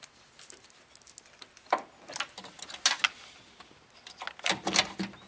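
Hands fitting a bi-xenon HID bulb and its wire leads into the headlight housing: scattered plastic clicks, scrapes and rustling, with the sharpest handling noises about one and a half seconds in and again near the end.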